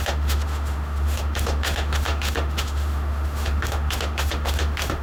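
A deck of tarot cards being shuffled by hand: a quick, irregular run of light card clicks and flicks, over a steady low hum.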